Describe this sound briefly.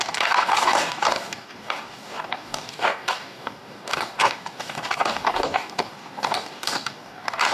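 Red plastic Spider-Man toy car being handled and turned over in the hands.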